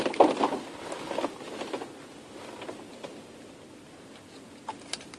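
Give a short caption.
Scattered clicks and rustling from fingers pressing the buttons of a BMW E53 MID radio unit and handling its plastic housing.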